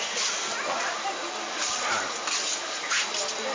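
Indistinct voices of people talking at an outdoor bar, over a steady hiss of background noise with a few short louder hissing bursts.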